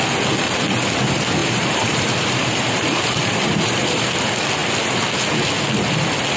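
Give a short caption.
Heavy tropical rain pouring down onto the tracks and ground, a steady even hiss.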